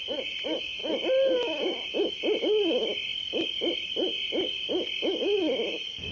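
A quick run of hooting calls, about three a second, each rising and falling in pitch, a few held longer, stopping about six seconds in. A steady high-pitched hum runs underneath.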